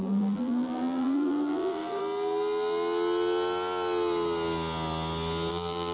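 Federal Sign & Signal Thunderbolt 1000T siren sounding its attack signal: the pitch climbs steeply from a low growl over about two seconds, then holds near the top with a slight sag about four and a half seconds in, as the rotating horn sweeps round.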